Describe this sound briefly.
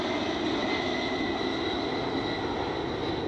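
Jet noise from the four turbofan engines of the Boeing 747 Shuttle Carrier Aircraft, carrying Space Shuttle Endeavour, as it flies low overhead: a loud, steady roar with a high whine that slides slowly down in pitch as the aircraft passes.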